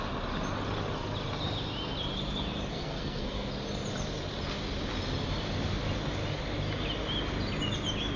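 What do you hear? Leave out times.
Birds chirping over outdoor ambience.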